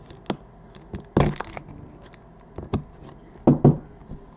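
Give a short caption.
Clicks and light knocks of a trading card being slid into a rigid clear plastic card holder and handled.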